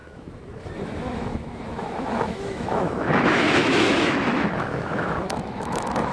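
Skis carving on groomed corduroy snow, mixed with wind noise on the camera microphone. The scraping rush is low at first and swells to its loudest about three and a half seconds in, with a few sharp clicks near the end.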